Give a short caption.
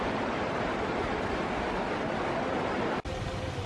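Steady rushing roar of a waterfall, an even wash of falling water with no pauses.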